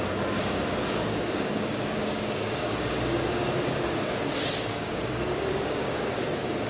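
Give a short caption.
Steady machine drone with a low hum that does not change, with a few short metal clanks and knocks scattered through it.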